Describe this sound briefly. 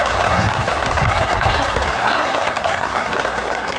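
A large group of people applauding after an ipponjime closing clap: many hands clapping at once.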